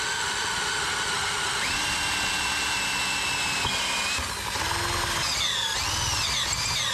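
Power drill running an 11/32-inch bit into the steel frame rail: a steady motor whine with a high squeal from the cutting bit. Over the last few seconds the squeal swings up and down in pitch.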